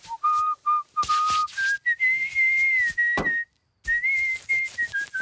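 A man whistling a tune, one clear note after another with small slides between them, over short scrubbing and lathering noises. A dull thud sounds about three and a half seconds in, and the whistling breaks off briefly just before four seconds.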